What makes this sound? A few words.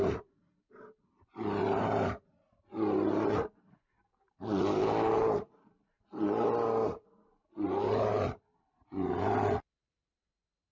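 bear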